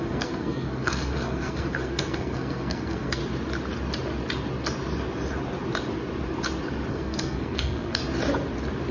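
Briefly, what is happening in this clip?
Eating sounds from someone chewing rice and curry eaten by hand: many quick, irregular wet clicks of chewing and handling the food, over a low steady hum.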